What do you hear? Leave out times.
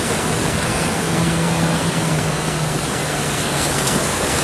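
Sea surf washing and breaking on a rocky shore.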